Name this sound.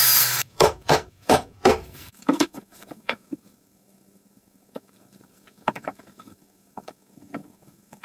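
orbital sander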